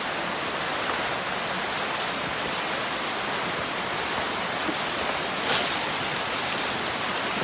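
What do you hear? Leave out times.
Amazon rainforest ambience: a steady high-pitched insect drone.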